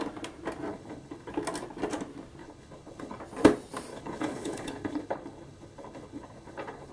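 Small plastic clicks and rubbing as a 3D-printed plastic windshield frame is handled and tabbed into a plastic toy vehicle body, with one sharper click about three seconds in.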